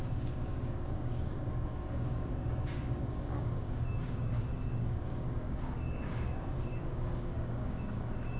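Steady low mechanical hum of a convenience store's refrigerated glass-door display coolers, with a faint high-pitched beep several times and a few light clicks.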